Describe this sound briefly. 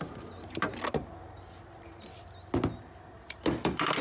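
Scattered metallic clinks and knocks of tools being handled while preparing to remove the oil filter.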